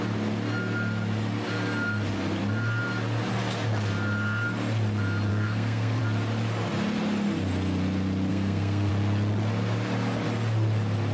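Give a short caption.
Elphinstone R1600G underground loader's diesel engine running.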